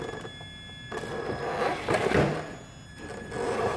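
Traxxas TRX-4 RC crawler's electric motor and gears whirring in short throttle bursts as it climbs over another RC car, with one sharp knock a little over two seconds in.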